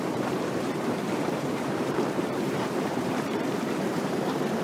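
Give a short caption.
Terminal Geyser's steam vent, with water boiling away beneath the rocks: a steady, even rushing noise.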